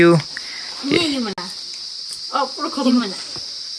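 A steady, high-pitched insect chorus, like crickets, with a few short snatches of speech over it.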